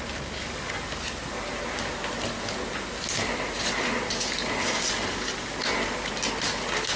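Rolled paper tubes rustling and giving light, irregular clicks as a tube is threaded through the woven wall of a paper basket. The clicks come mostly in the second half.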